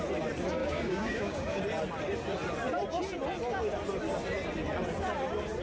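Speech: several people talking over one another, the words hard to make out on a poor-quality recording.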